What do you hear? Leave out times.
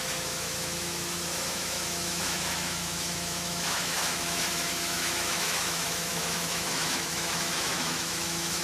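Wood sawdust machine (electric wood crusher with blower and cyclone) running steadily with a constant hum, with brief harsher bursts here and there as scrap boards and pallet wood are fed in and ground.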